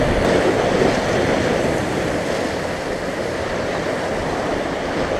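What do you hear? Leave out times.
Sea waves surging and washing over a rocky shoreline.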